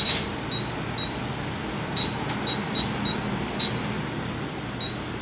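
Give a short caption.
Futaba FASSTest 14-channel RC transmitter beeping at each step of its jog dial as a trim-mix value is dialled up.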